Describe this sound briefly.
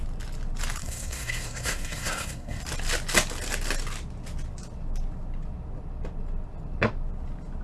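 A Bowman Chrome trading-card box and its wrapping being opened by hand.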